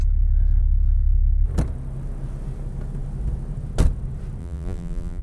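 Steady low car engine rumble heard from inside the cabin, with three sharp clicks, the loudest about four seconds in.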